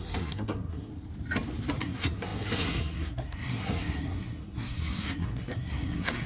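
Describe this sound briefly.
Irregular metallic clicks and knocks at a belt-drive furnace blower assembly, over a steady low hum.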